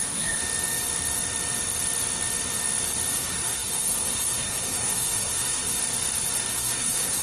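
Brent electric potter's wheel running at steady speed while clay is being worked on it: a constant motor hum with several faint, steady high whines.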